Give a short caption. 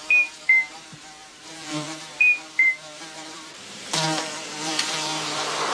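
Flies buzzing: a single fly's wavering buzz, broken by three pairs of short high two-note beeps.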